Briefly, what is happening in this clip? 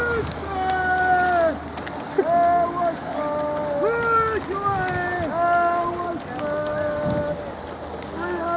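Shouts of rowing supporters calling encouragement to the scullers, heard from farther off: a string of short, separate held calls throughout.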